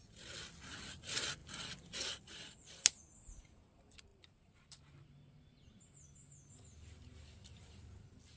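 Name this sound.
hand saw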